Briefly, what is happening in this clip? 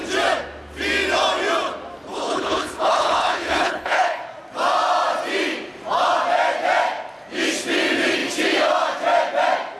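Crowd of protesters shouting slogans together in short, loud phrases, one after another with brief gaps.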